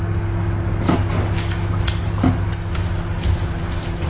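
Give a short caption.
Close-miked eating sounds: chewing and wet mouth clicks, with fingers mixing rice on a plate and a few sharp clicks, over a steady low hum.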